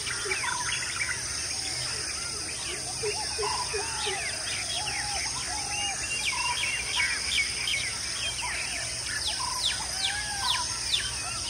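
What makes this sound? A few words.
bird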